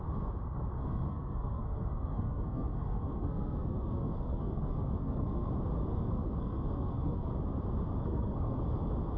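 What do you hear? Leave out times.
A car driving along a paved street.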